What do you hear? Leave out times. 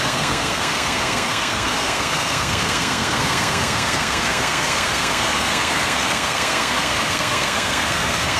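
Heavy rain falling steadily, a continuous even hiss of drops on the ground and foliage.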